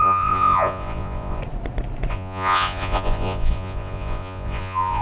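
A cat chewing a freshly caught mouse, with scattered crunches and clicks as it bites through it. A clear whistled call is held and then drops away in the first second, and a shorter falling whistle comes near the end.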